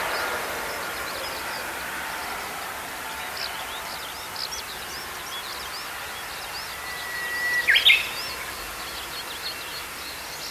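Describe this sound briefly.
The engines of a Boeing 787-8 (Rolls-Royce Trent 1000 turbofans) die away as the airliner slows after landing, leaving quiet outdoor background with birds chirping.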